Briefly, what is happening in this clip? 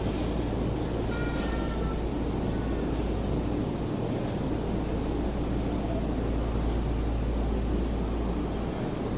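Tokyo Metro Marunouchi Line subway train running into the station platform and slowing to a stop: a steady low rumble with a few clicks of wheels over rail joints.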